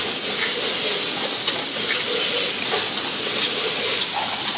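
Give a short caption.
Multihead weigher and packing machinery running: a steady loud hiss with scattered short clicks and clacks.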